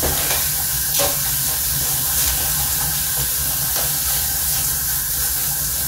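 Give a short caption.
Soy chorizo frying in a pan, sizzling faintly and steadily over a low hum.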